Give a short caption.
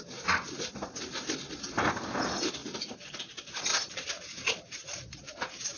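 Scattered knocks, clicks and scraping of hands and small tools working fittings on a tiled wall, in a small tiled room.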